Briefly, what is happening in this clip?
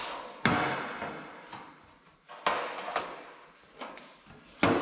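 Sharp metal clanks, each ringing out briefly, as a long coated sheet-metal downpipe is handled and knocked against the steel rails of a pipe-seaming machine.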